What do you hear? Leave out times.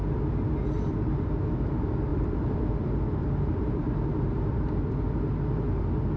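Cabin noise of an Airbus A220 at cruise, heard from a window seat beside the wing and its Pratt & Whitney PW1500G geared turbofan. A steady, unchanging low rumble of engine and airflow, with a faint constant hum above it.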